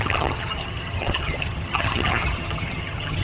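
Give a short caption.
Flood-swollen river water rushing and splashing.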